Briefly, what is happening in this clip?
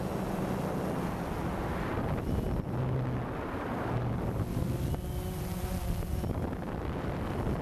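DJI Phantom quadcopter's motors and propellers whirring under a steady wash of wind and propeller noise. Higher motor tones come and go, shifting in pitch several times as it manoeuvres.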